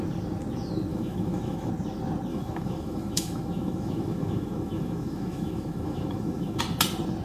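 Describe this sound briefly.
Large aluminium pot boiling hard on a stove, a steady low rumble of rolling boil and burner.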